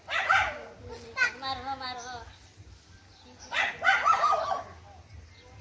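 A dog barking, two calls about three and a half seconds apart, with a faint wavering voice between them.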